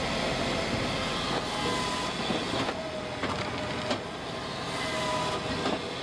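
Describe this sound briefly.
Hakki Pilke 37 Easy firewood processor running continuously.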